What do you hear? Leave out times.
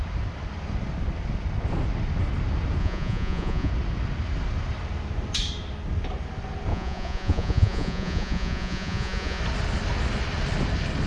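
Wind buffeting the microphone over the steady running of a Takeuchi TB260 mini excavator's diesel engine as it works its arm and bucket.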